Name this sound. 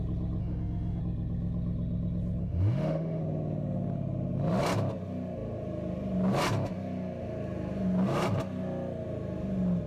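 truck engine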